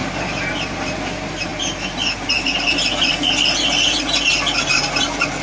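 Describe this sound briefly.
A bulldozer's steel crawler tracks squeal in repeated high bursts as it works, over the steady drone of its diesel engine.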